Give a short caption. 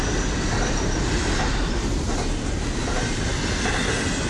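Double-stack container cars of a freight train rolling past close by: a loud, steady rumble of steel wheels on rail, with irregular clicks as the wheels cross the rail joints.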